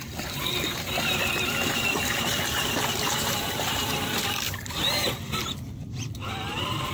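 Small electric motor and drivetrain of a Redcat Gen8 V2 RC rock crawler whining faintly as it creeps over loose gravel and stones, with light patters and clicks, along with water splashing and trickling at the shoreline.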